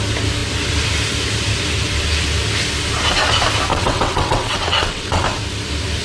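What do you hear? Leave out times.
Chopped onion sizzling in hot oil in a stainless steel pan, stirred with a wooden spoon that scrapes and knocks against the pan.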